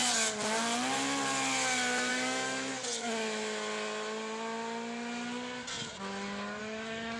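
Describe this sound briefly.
Classic rally car engines at full throttle on a gravel stage, the pitch climbing and dropping sharply through each gear change as the cars come through at speed.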